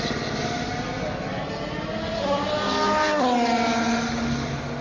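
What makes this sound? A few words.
race car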